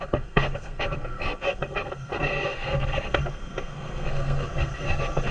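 Motor scooter running while riding along a street, its engine a steady low drone with road and wind noise and scattered rattles; the sound jumps up in level right at the start.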